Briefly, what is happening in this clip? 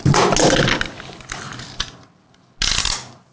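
Cardboard and paper packaging rustling and scraping as a collectible box is opened by hand. It comes in several short bursts.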